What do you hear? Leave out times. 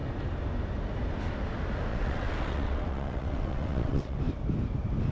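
Car driving along a road: steady tyre and engine noise, heaviest at the low end, with a faint high whine that slowly drifts in pitch.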